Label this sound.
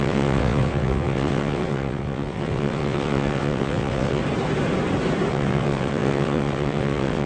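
rain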